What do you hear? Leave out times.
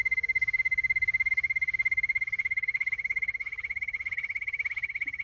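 Jungle bush quail calls played as a hunting lure.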